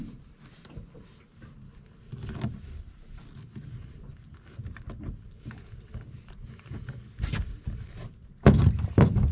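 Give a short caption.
A crab pot and mud crabs being handled in a small boat: irregular knocks, thumps and scraping.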